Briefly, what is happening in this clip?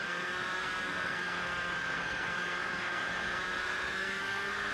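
Two-stroke 125cc TAG kart engine running at high revs close to the microphone.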